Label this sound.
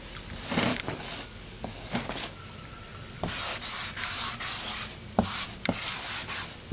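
marker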